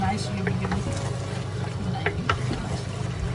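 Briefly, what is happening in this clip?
Wooden spatula stirring chicken pieces in an enamelled cast-iron pot, with soft scraping and a few sharp knocks against the pan, over light sizzling.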